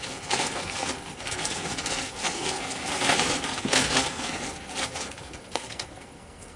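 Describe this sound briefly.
Raccoons eating on a wooden deck: stop-and-start crunching and rustling, with a few short knocks.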